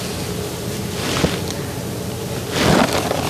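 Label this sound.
whispering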